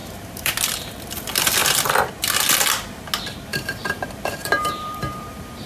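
Plastic packet of ladyfinger biscuits crinkling in two short bursts as a biscuit is pulled out, after a sharp click near the start, followed by a few light clicks and taps of handling.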